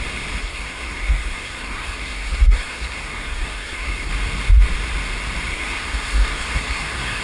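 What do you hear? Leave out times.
Steady hiss of a rushing mountain stream, overlaid by irregular low thuds from a body-worn action camera jostling as its wearer clambers down rock.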